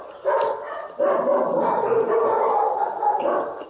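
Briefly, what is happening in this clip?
Dogs barking in repeated calls.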